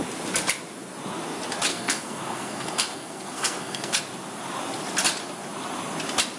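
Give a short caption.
Two air-resistance rowing machines being rowed hard: the fan flywheels whoosh steadily.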